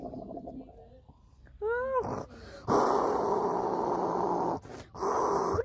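A child's voice making toy-dinosaur roars for a Spinosaurus. There is a short cry that rises and falls about two seconds in, then a long rough roar, a shorter second roar, and another brief cry at the end.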